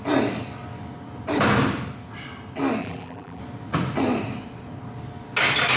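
A man's forceful grunting exhalations, one with each rep of a 245-lb barbell incline bench press, five in all about a second and a bit apart, the last ones the loudest as the set gets hard.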